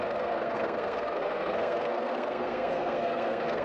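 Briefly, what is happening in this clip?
Tracked all-terrain vehicle (vezdekhod) driving over snow, its engine and drivetrain running loud and steady with a whine that wavers slightly in pitch.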